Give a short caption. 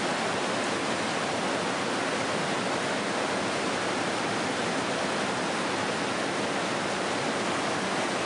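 Mountain stream rapids rushing over boulders: a steady, unbroken whitewater rush.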